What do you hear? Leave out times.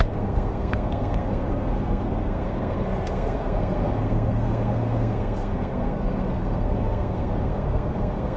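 A car being driven, heard from inside the cabin: a steady low engine hum whose pitch shifts up and down a little with speed, over road noise.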